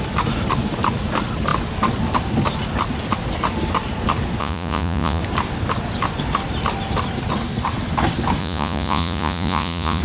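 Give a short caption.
A carriage horse's hooves clip-clopping in a steady rhythm on paved ground as it pulls an open carriage.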